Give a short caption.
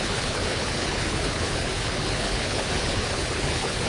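The Elvo, a boulder-strewn mountain torrent, rushing over rocks and small cascades in a steady, even rush of water with no change throughout.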